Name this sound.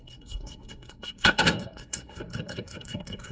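fork whisking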